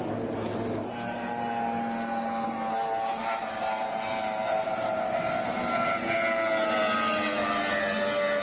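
High-powered outboard engines of ski-racing boats running flat out at speed. Their steady note drops slowly in pitch through the second half as a boat goes past.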